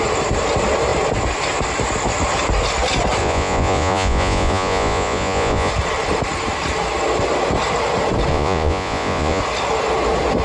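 Express train's passenger coach running on the track: a steady rumble broken by many irregular sharp clacks of the wheels over rail joints, heard from inside the moving coach.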